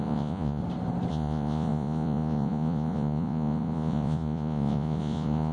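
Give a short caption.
Engine and road noise from a moving vehicle, heard from inside it.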